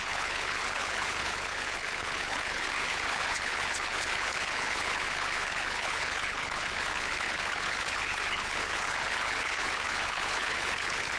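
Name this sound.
applause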